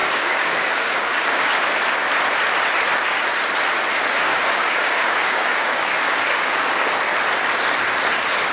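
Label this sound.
audience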